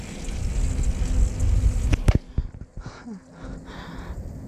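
Low wind rumble on the microphone while riding, then a single sharp click a little over two seconds in, after which the rumble drops away and it goes much quieter.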